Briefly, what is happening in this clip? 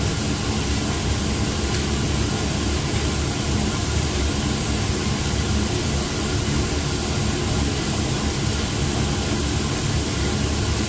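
Strips of meat frying in a nonstick wok: a steady sizzling hiss over a low, even hum.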